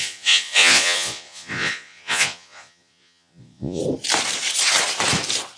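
Sweet corn stalks and leaves rustling and crackling as ears are pulled off by hand, with two sharp snaps, about a second in and halfway through, where ears break from the stalk.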